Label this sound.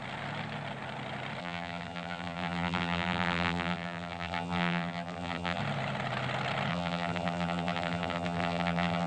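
tractor engine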